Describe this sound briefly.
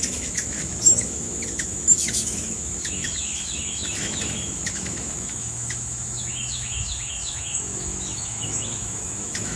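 Hummingbirds at a nectar feeder.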